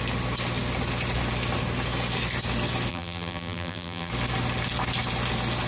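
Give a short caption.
Hot oil sizzling and crackling as a flour-dusted whole rockfish (arakabu) deep-fries in a pot.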